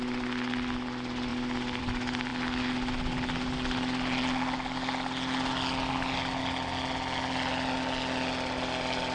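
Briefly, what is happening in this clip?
RotorWay Exec kit helicopter hovering low and lifting off.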